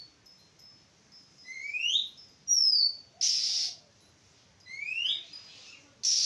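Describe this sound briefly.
Oriental magpie-robin singing.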